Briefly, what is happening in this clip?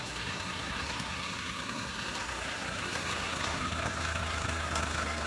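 New Holland tractor's diesel engine running steadily while hauling two trailers heavily loaded with sugarcane, slowly growing louder as it comes closer.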